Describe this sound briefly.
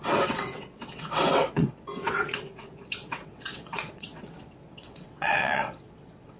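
Instant ramen noodles being slurped with the mouth close to the pot.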